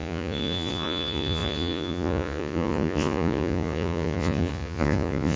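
Inline skate wheels rolling steadily over rough asphalt, a continuous rumble, with wind on the microphone. A couple of sharp clicks come through, the loudest about four and a half seconds in.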